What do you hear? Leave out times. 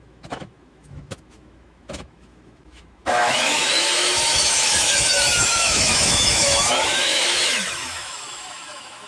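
Light knocks of a laminate-flooring block being handled and set on a mitre saw.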